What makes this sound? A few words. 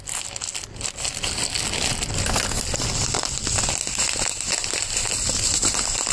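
crinkling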